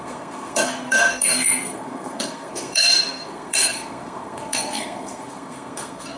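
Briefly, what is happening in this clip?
Metal spoon clinking against a glass mixing bowl while stirring soaked bread cubes: a series of sharp, ringing clinks.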